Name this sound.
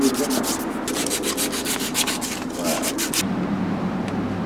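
sandpaper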